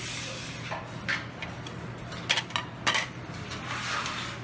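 Serving tongs clicking against a plate and serving trays, a few separate sharp clicks, over a steady low hum.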